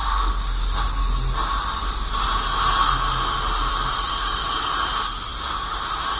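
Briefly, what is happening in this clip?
Steady hiss of dental cleaning equipment working in a patient's mouth during teeth scaling.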